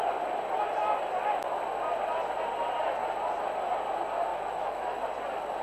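Football stadium crowd noise after a goal: a steady mass of many voices cheering from the stands.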